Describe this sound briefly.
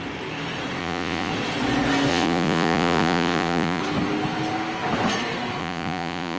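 Nagasaki streetcar.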